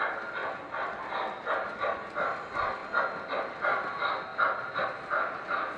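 O-gauge model steam locomotive running on a three-rail track, giving a steady chuffing rhythm of about three beats a second.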